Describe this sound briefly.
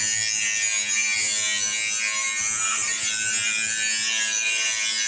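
Handheld electric grinder with a small grinding wheel running against the steel blades of a chaff cutter, sharpening them: a steady high whine with a grinding hiss. It is louder.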